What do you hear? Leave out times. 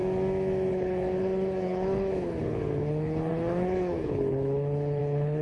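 2001 Ski-Doo Summit 800's two-stroke twin engine running hard at high revs through powder, its pitch dipping and climbing back several times as the throttle is eased and reopened.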